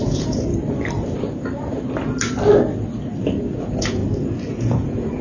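Close-up chewing of fried crablets and rice, with a few sharp crunches around the middle, over a steady background of falling rain.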